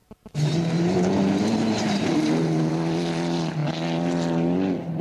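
Rally car engine at full throttle on a loose dirt course, cutting in suddenly after a few clicks. The revs climb, dip with a gear change about one and a half seconds in, and climb again with another change about three and a half seconds in, over a hiss of tyres and flung gravel.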